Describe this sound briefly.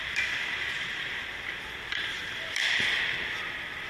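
Ice hockey skate blades scraping and hissing across rink ice, with five sharp clacks of puck and stick hitting.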